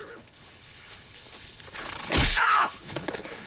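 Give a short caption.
A fistfight.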